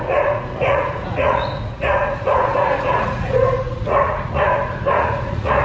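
A dog barking over and over, about two barks a second, some dozen barks in a row that stop just before the end.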